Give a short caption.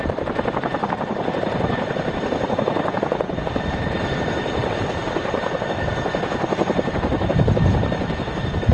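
CH-47 Chinook tandem-rotor helicopter, its twin turboshaft engines under load as it hovers lifting a slung jet: rapid rotor blade chop over a steady high turbine whine.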